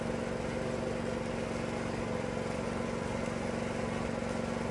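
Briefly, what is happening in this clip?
Motor-driven sugarcane juice press running with a steady mechanical hum, its steel rollers crushing cane stalks fed through by hand.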